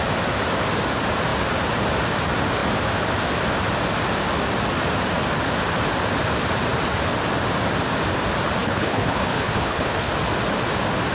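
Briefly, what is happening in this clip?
South Fork Snoqualmie River in flood, rushing white over boulders.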